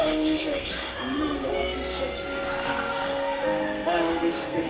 A boy from Gambia listens to a Jamaican pentecostal preacher on his boombox